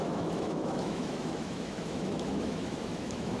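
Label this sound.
thunderstorm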